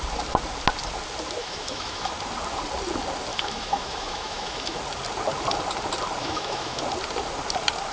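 Underwater reef ambience picked up by a dive camera: a steady hiss with scattered small clicks and crackles. Two sharp, loud clicks come about half a second in.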